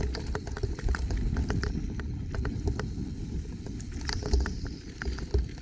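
Mountain bike rolling down a dirt singletrack: a steady low rumble of tyres on dirt and wind, with frequent sharp clicks and rattles from the bike as it goes over bumps.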